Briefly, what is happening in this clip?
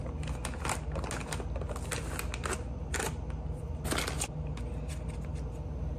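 Shredded cheese being sprinkled by hand onto an egg roll wrapper on a foam plate: scattered light clicks and rustles at irregular moments over a steady low hum.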